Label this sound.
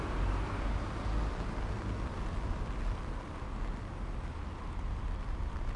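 wind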